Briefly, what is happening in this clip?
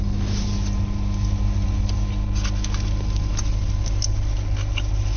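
Steady low rumble of a moving vehicle with a faint steady hum.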